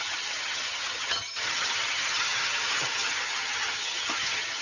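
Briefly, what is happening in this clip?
Cubes of beef liver frying in oil in a pan with onions and peppers, sizzling steadily and stirred with a wooden spatula.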